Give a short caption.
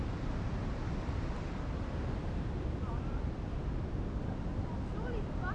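Steady rushing noise of wind buffeting the microphone, with faint distant voices.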